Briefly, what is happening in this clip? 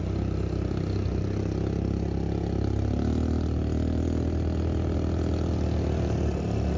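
ATV engine running steadily at an even speed, its low drone holding throughout.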